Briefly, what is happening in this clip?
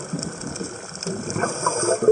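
Underwater ambience: a constant fine crackling.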